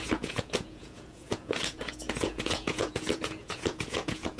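A deck of tarot cards being shuffled by hand: a quick run of papery clicks and slaps, breaking off briefly about a second in, then going on.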